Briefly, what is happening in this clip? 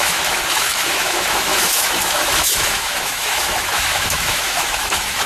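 Water splashing and sloshing as a herd of African elephants wades and drinks, with a few short, sharper splashes.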